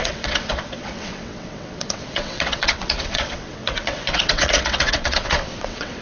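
Typing on a computer keyboard, faint: three short runs of quick keystrokes with brief pauses between them.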